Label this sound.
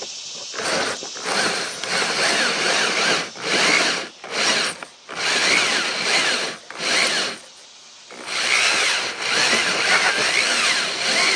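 power drill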